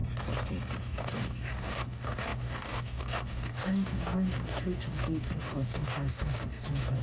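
Paper banknotes, a stack of one-dollar bills, rustling and flicking as they are leafed through and shuffled by hand. The crisp flicks come several a second over a steady low hum.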